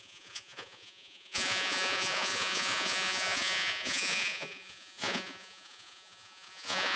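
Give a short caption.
Air impact wrench hammering in bursts on the screw of a ball joint press, forcing a U-joint bearing cup through a Dana 44 axle yoke.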